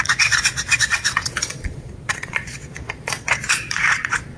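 Screwdriver scraping rust and corrosion from the inside of a metal carburetor float bowl: quick scratching strokes, thinning out around the middle and picking up again near the end.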